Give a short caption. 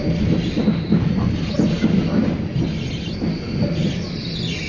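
Electric commuter train heard from inside the carriage, running with a heavy low rumble and rattle.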